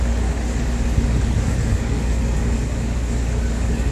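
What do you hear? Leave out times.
Steady low diesel rumble of a harbour tug's engines running, with a constant hum over it.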